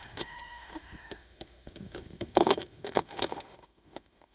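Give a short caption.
A Nissan Gloria's engine idles with a steady low hum.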